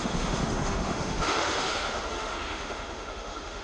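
RAF Boeing Chinook tandem-rotor helicopter flying low, its rotor blades beating in a fast, even thudding rhythm. About one and a half seconds in, the low thudding drops away and the sound then slowly fades.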